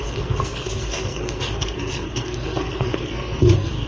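Earthenware tagine lid being set in place, with one dull knock of clay on clay about three and a half seconds in, over the faint bubbling of the tagine's sauce simmering on a low gas flame.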